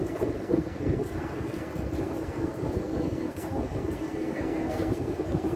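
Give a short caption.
Wind rumbling on the microphone over the chatter of a crowd of people talking.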